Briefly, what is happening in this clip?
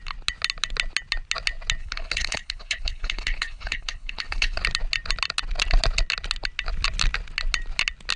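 Mountain bike rattling over rough, grassy singletrack on a fast descent: a dense, constant run of clicks and clatters from the bike's chain and parts jolting over the bumps, with a steady low rumble underneath.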